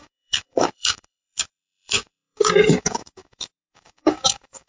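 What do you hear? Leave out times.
Close-up eating sounds of a man eating biryani by hand: scattered short, wet clicks and smacks of chewing and of fingers working the rice.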